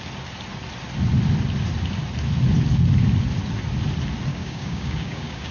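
Steady rain with a low rumble of thunder that comes in sharply about a second in, swells, and slowly dies away.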